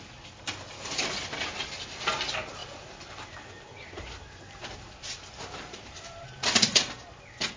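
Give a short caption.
Footsteps and scuffs on loose rubble and broken block.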